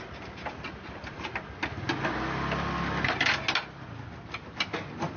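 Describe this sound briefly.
Irregular metallic clicks of a socket wrench working a bolt inside a car's tailgate panel, with wiring and clips being handled.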